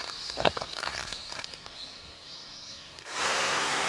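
Footsteps on a twig-strewn forest dirt trail, with one sharp snap about two-thirds of a second in, while a bird calls repeatedly. Just after three seconds in, the sound cuts abruptly to the louder, steady rush of a mountain stream.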